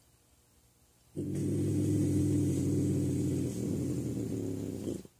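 Young bobcat growling over its food: one low, steady growl of about four seconds that starts abruptly about a second in and cuts off suddenly.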